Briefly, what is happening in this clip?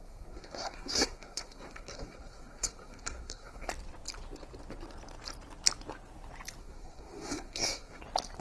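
Someone biting into and chewing a soft cocoa-dusted chocolate mochi with mango filling, close to the microphone, with many short, irregular mouth clicks and smacks.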